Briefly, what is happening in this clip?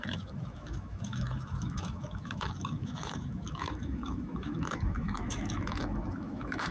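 Dog chewing and crunching on a bone.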